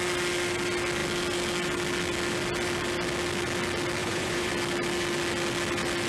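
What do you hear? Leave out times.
Multiplex Easy Star's electric pusher motor and propeller, picked up by the onboard camera.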